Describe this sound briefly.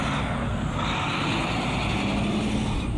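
Heavy diesel dump trucks hauling snow drive past on a city street, their engines and tyres running loud.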